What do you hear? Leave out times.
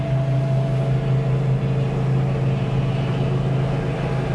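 Steady low hum and running noise inside a moving cable-car gondola cabin.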